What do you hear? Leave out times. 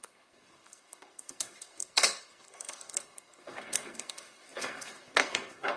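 Handling of a small cable padlock and key: irregular clicks and light rattles.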